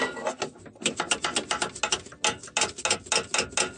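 Socket ratchet wrench clicking quickly as a bolt is turned, several clicks a second with a couple of brief pauses.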